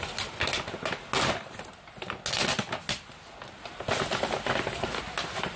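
Kraft-paper shopping bag rustling and crinkling as it is pulled open and rummaged through, in irregular crackles with a loud crackle about a second in.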